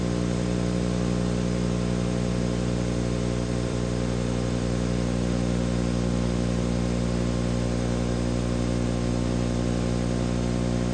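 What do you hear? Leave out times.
A steady, unchanging hum made of several fixed low tones over a light hiss, with no separate events: the background noise that a transfer of silent home-movie film carries.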